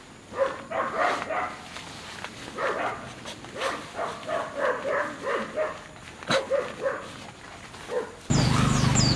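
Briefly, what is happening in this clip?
Small dog barking in a long run of short, repeated barks.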